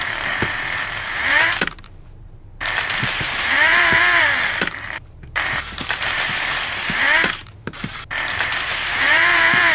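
Small Lego Technic electric motor whirring as it turns plastic gears against a rack to slide a retractable bridge deck, running in several spells broken by short pauses. Its pitch rises and falls in arcs as it speeds up and slows, with clicks from the plastic gear teeth.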